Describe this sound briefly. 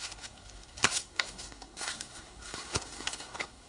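Paper and card rustling as small items and a paper thank-you card are handled and set into a kraft-paper-lined card box: a string of short, irregular crinkles and light taps.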